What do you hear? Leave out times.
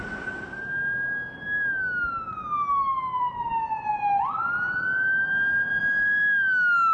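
Ambulance siren on emergency response.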